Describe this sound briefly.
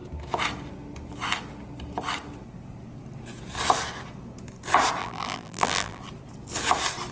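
Chef's knife chopping green onion and onion on a wooden cutting board: repeated sharp knocks of the blade against the board, in runs of quick strokes, over a faint steady hum.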